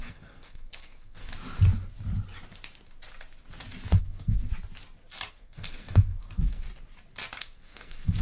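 Trading cards being slid into thin plastic sleeves: crinkling, rustling plastic, with several dull knocks of handling on the table.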